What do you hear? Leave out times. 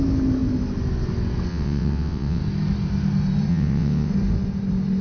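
Aprilia Tuono V4's V4 engine heard onboard at track speed, over steady wind rush.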